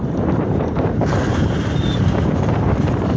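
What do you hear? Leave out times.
Wind buffeting the phone's microphone: a steady, loud, low rumble.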